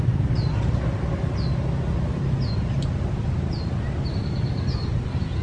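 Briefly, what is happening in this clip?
A steady low hum like a distant engine.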